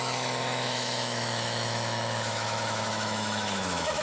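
Competition pulling tractor's engine running loud and steady, then its pitch falls over about the last second as the engine slows.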